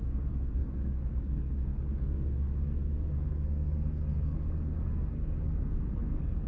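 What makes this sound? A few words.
dog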